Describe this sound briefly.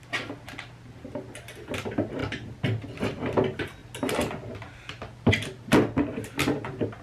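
Rose gold metal wire tiered shelf being put together by hand: irregular clicks, knocks and rattles as the wire frame and white divider panels are pushed and fitted into each other.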